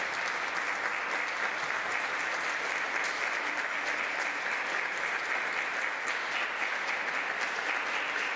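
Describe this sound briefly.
Concert audience applauding steadily, many hands clapping at once with no let-up.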